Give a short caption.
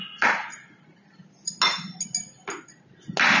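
Kitchen knife slicing through white button mushrooms and knocking on a wooden cutting board.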